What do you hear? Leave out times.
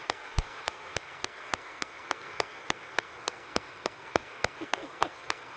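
Audience applauding.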